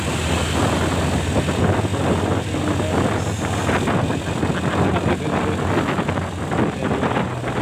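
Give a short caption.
Motorcycle engine running steadily at riding speed, heard from on the moving bike with road and wind noise over the microphone.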